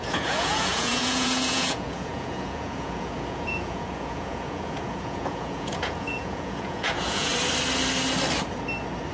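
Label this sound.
electric drill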